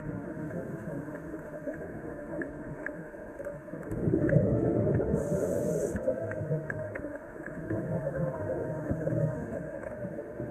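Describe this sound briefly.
Scuba diver's regulator breathing recorded underwater.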